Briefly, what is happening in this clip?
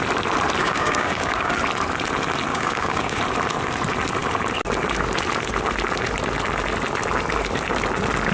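A metal lid clanks onto a large aluminium wok, with a couple more knocks.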